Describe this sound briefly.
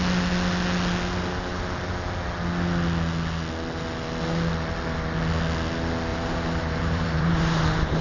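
Motor and propeller of an RC Tiger Moth model airplane, heard from a camera on board.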